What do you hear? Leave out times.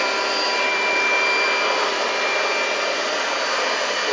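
Robot vacuum cleaner running steadily: an even whirring of its motor and brushes with several steady high-pitched whines, broken by a few brief sharp clicks.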